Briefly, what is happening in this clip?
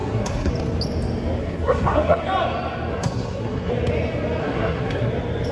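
A basketball being dribbled and bounced on a hardwood gym floor during live play, echoing in a large gym, with players' voices calling out indistinctly through the action.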